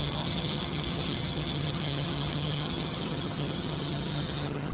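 Cannabis concentrate sizzling on the hot nail of a glass dab rig as it is inhaled: a steady hiss that cuts off suddenly near the end.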